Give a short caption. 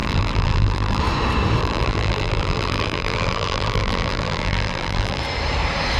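Boeing F/A-18E Super Hornet's twin General Electric F414 turbofans at taxi power as it turns onto the runway: a steady rumble under a high turbine whine. The whine dips early on.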